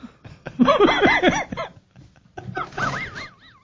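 Men laughing: a run of short rapid laughs about a second in, then a high, wavering squeal of laughter near the end.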